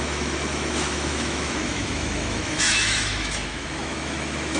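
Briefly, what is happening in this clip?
RR5 car baler at work: its hydraulic drive runs with a steady low drone while the press compacts scrap metal in the box.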